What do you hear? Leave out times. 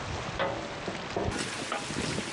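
Masala gravy bubbling and sizzling in a large kadai.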